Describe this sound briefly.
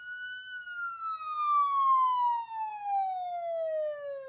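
Siren wailing.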